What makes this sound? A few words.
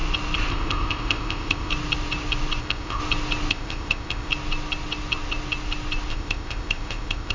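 watch movement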